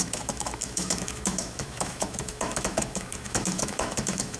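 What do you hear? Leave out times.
Typing on a computer keyboard.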